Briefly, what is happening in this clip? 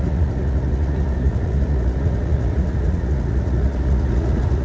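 Heritage diesel locomotive running under power, its engine a steady low drone.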